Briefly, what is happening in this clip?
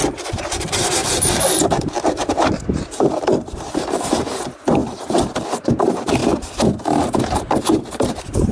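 DeWalt circular saw cutting through an expanded-polystyrene insulated concrete form block.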